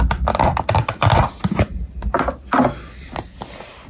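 Cardboard box being opened by hand: its end flap pulled free and the inner tray slid out. There is a quick run of papery clicks and scrapes through the first second and a half, then a few fainter ones.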